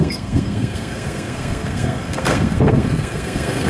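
Indistinct voices over a low rumble, with one sharp knock about two and a half seconds in.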